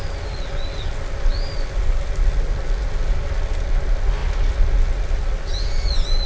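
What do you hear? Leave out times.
A songbird calling in four short bursts of high, arched chirps.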